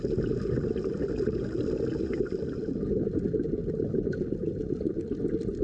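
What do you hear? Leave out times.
Muffled underwater sound picked up through a camera's housing.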